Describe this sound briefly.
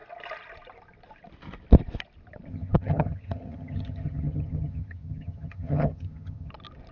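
Water sloshing and gurgling as someone wades and dives in a muddy stream, partly heard from under the water, with a few sharp knocks and bumps.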